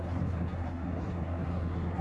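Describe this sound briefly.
Steady cabin drone of an airliner in flight: a constant low engine hum under even air noise. A few faint crinkles of a foil meal-tray lid being pierced and peeled with a plastic knife.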